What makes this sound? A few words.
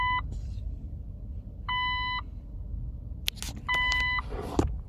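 car chime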